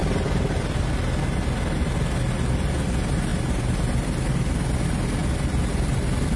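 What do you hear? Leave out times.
Helicopter engine and rotor noise heard from inside the cabin in flight: a loud, steady, deep drone with a hiss over it.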